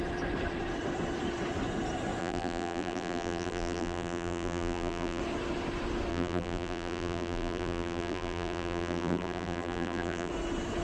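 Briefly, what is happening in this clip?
Go-kart running on the track during a race: a steady, unbroken drone with one constant tone that holds its pitch throughout.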